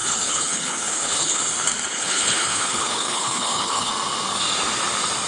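A steady hiss, with a faint click about one and a half seconds in.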